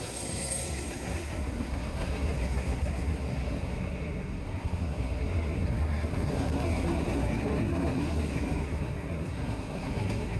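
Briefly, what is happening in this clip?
Freight train's autorack cars rolling past at close range: a steady rumble of wheels on rail.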